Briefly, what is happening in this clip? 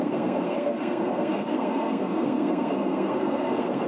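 Penataran local passenger train running along the track, heard from the back of the last carriage: a steady rumble of wheels on rail, with a few sharper clicks over rail joints.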